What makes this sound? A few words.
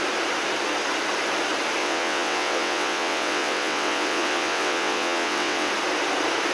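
rain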